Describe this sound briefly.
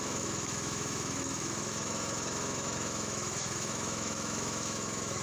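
Small single-cylinder petrol engine running steadily, driving a coconut husk-peeling machine.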